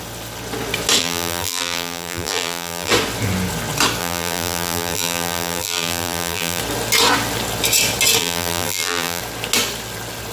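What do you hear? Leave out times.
A metal spatula stirs chicken pieces simmering in sauce in an aluminium wok: irregular scrapes and clanks of metal on the pan over a steady simmering sizzle.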